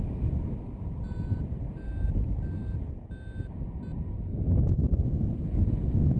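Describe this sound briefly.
Wind buffeting the microphone in paraglider flight, the loudest sound throughout.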